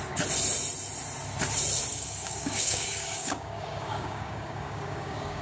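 Compressed air hissing from a blow gun pressed into the D2 clutch passage of a ZF 6HP26 six-speed automatic transmission case during an air pressure test, in loud bursts for about three and a half seconds, then stopping. No clutch is heard applying, because that passage is a release circuit.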